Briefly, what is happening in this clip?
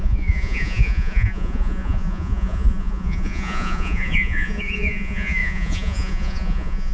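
Small birds chirping.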